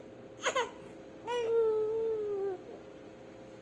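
Young baby vocalizing: a short falling cry just under a second in, then one drawn-out fussing wail lasting about a second, sliding slightly down in pitch. The baby is straining on its back while trying to roll over.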